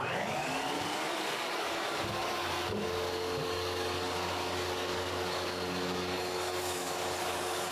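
Table saw switched on, its motor spinning up to speed within about a second and then running steadily as a stopped cut is made along the side of a wooden toolbox. A new tone joins at about two and a half seconds in.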